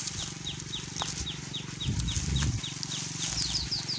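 A bird calling a rapid series of short, high, falling notes, about five a second, with a second, higher series joining near the end. A brief low muffled thumping comes about two seconds in.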